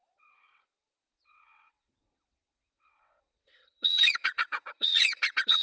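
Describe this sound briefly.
Grey francolin calling.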